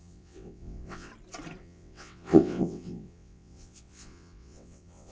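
Handling a tin of Danish oil and dabbing the oil onto a cloth, with small liquid and rustling noises and one sharp knock about two seconds in. Near the end the oily rag wipes a sealer coat onto a small wooden plane block.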